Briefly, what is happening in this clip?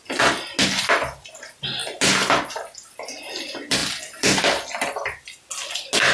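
A hand mixing a chopped salad dressed with mayonnaise in a bowl: irregular wet squelches and smacks, some in quick pairs.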